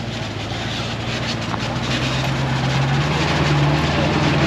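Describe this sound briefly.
Large truck's engine running as it approaches, growing louder.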